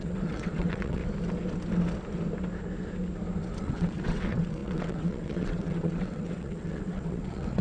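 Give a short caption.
Mountain bike ridden along a dirt forest trail: knobby tyres rolling over dirt and leaves.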